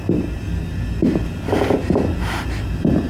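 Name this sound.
thud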